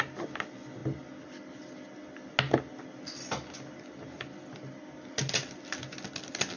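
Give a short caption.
Irregular clicking and tapping in small clusters.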